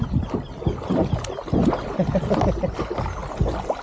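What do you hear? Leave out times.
Kayak paddles dipping into calm river water, with irregular splashes and drips as the paddlers stroke.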